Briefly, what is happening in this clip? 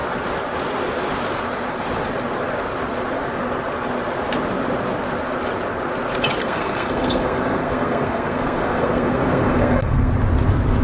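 Motorhome driving on a highway: steady engine and road noise heard from inside the cab.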